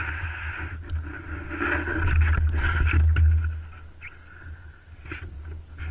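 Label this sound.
wind and water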